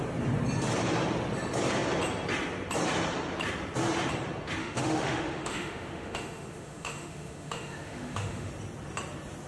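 A series of sharp knocks, about one or two a second, each ringing briefly. The strikes near the start are the loudest, and later ones are shorter and lighter.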